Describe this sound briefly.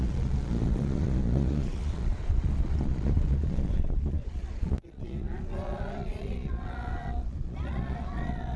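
Sea surf washing over a rocky shore, mixed with heavy wind noise on the microphone, swelling and easing.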